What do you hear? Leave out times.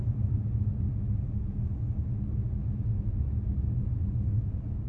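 Car driving in traffic, heard from inside the cabin: a steady low rumble of engine and tyres.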